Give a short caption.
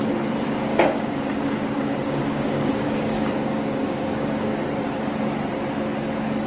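Hot oil sizzling in a frying pan as breaded chicken cutlets are laid in and shallow-fried, over a steady low hum.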